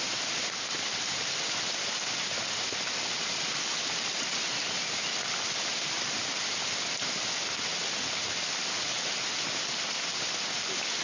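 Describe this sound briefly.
Steady rain falling in bamboo forest: an even hiss with scattered louder drops ticking here and there.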